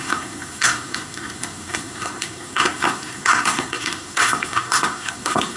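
A steel spoon scraping and tapping against a plastic tub, knocking thick ground coconut paste out into a pan: a string of irregular sharp clicks and taps, coming faster in the second half.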